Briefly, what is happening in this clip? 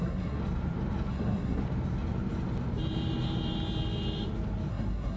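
Steady low engine and road rumble of a moving vehicle.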